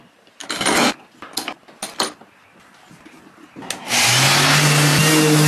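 A few short knocks and scrapes of handling in the first half. Then, about three and a half seconds in, a random orbital sander switches on and runs steadily on a wooden panel: a loud sanding noise over a low motor hum.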